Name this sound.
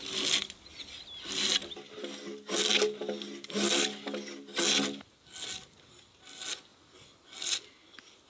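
drawknife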